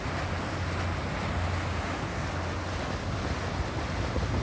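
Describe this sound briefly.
Tour boat's hull cutting through lake water: a steady rushing hiss of spray and bow wave, over a low steady hum from the boat's engine.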